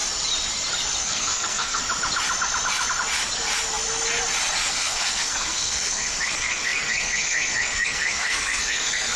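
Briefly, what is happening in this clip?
Nature ambience of several birds chirping and trilling in short calls, over a steady high insect buzz.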